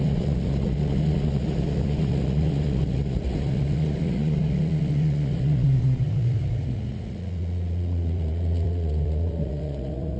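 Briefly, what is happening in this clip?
Mazdaspeed3's turbocharged 2.3-litre four-cylinder heard from inside the cabin, held at steady high revs with a few brief breaks.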